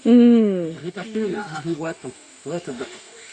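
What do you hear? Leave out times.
A man and a boy talking in a rainforest field recording.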